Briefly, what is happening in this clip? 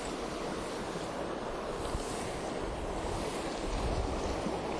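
Shallow mountain stream running over a rocky riffle: a steady wash of moving water.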